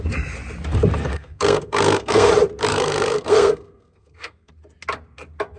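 Electric drill cutting through a car's sheet-metal floor, running in several short bursts with a steady motor whine. It stops a little after three and a half seconds in, leaving only a few faint clicks.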